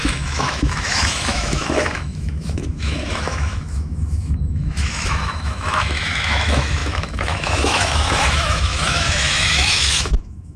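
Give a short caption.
The small electric motor and geared drivetrain of a Redcat Ascent-18 RC crawler whir in stop-start bursts as the throttle is worked, with short pauses a few times. A few sharp knocks come through as it clambers over obstacles.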